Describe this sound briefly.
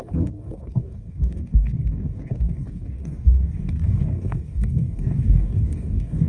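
Underwater sound heard through a waterproof camera housing: a muffled, steady low rumble of moving water.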